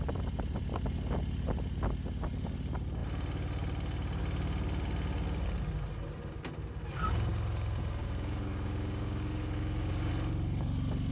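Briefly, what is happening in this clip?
Harley-Davidson Road King's V-twin engine running steadily while riding.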